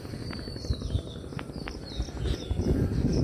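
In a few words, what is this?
bird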